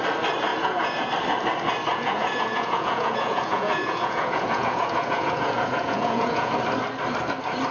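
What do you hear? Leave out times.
G-scale model trains running on a show layout, heard over the steady babble of a crowd talking in the hall.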